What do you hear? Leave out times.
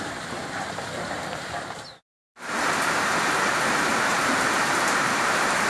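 Steady rain, an even hiss of falling water.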